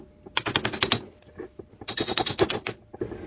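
Light hammer taps on the steel spider-gear cross shaft, driving it into a Dana 44 differential carrier in three quick runs of rapid taps. It goes in nice and easy.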